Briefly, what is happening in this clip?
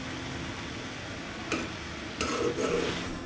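A spatula stirring and tossing pasta in a metal pan on the heat, over a steady sizzle, with a few sharp clinks of the spatula against the pan.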